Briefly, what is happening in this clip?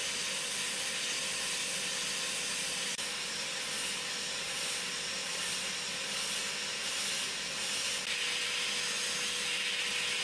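CNC machining centre milling a metal cavity with a small end mill: a steady spindle whine under a continuous hiss of cutting.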